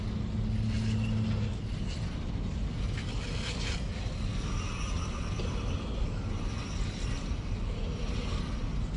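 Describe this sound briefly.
Aerosol can of foaming coil cleaner hissing in spurts as it is sprayed onto an air-conditioning condenser's fins, over a steady outdoor background rumble.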